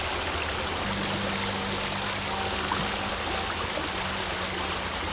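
Small stream running over a shallow rocky riffle: a steady rush of water.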